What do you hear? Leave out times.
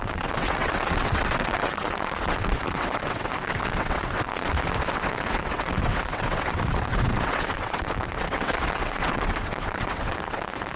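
Steady rain falling, an even hiss, with a few short low rumbles along the way.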